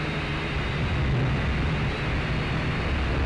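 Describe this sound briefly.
A small drone's electric motors and propellers running steadily in flight, heard close up through its onboard camera: a loud, even whir with a low hum under it.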